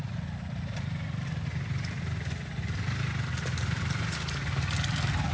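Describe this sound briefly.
Motor vehicle on the move: a dense, low rumble of engine and road noise, with light scattered rattles.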